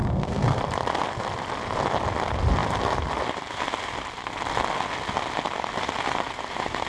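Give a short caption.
Steady rain pattering.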